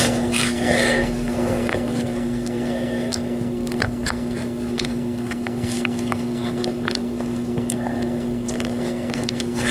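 Scattered small sharp clicks and light scraping of an unpowered HO-scale Bachmann model diesel locomotive being handled and lined up on a piece of track, its plastic and metal wheels knocking against the rails. A faint steady hum runs underneath.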